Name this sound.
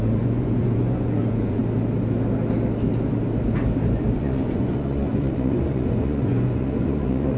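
subway train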